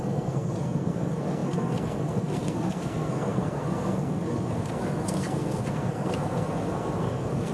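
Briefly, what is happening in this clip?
2012 Ford Fiesta driving along at a steady pace, heard inside the cabin.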